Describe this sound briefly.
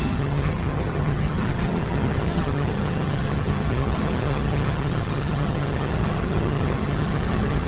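Steady rushing background noise of a workshop with a low hum.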